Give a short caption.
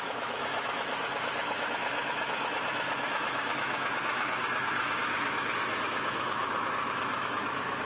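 Conrail diesel-electric locomotives running close by, a loud steady engine rumble.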